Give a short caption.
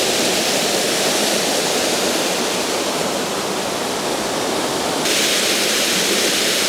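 Waterfall rushing as it cascades down a series of mossy rock steps, a steady loud wash of water noise. Its tone and loudness shift abruptly a few times.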